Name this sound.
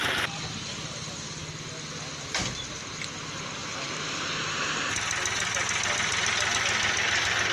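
car engine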